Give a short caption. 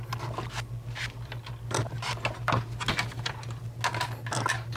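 Irregular small plastic clicks and clatter as a Neptune EB832 power strip is worked open with a small tool and its outlet circuit board is handled in the plastic case.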